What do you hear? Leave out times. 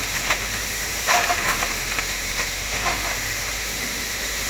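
JCB backhoe loader's diesel engine running steadily as the machine pushes over a bush.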